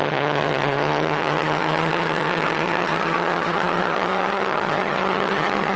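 A pack of pure stock race car engines running together at low, steady speed, a dense engine drone that neither rises nor falls as the field rolls in formation.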